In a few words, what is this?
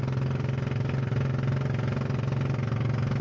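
go-kart engine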